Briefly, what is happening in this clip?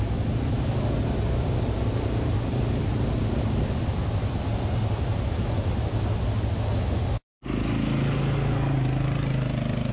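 Quad bike (ATV) engines running as the bikes drive through the pool under a waterfall, over the waterfall's steady rush.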